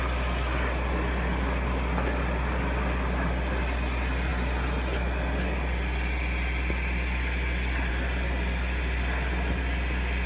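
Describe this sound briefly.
Compact soil-vacuum machine running continuously, with air rushing through its suction hose and tube as earth is sucked up: a loud, steady drone over a dense rushing noise.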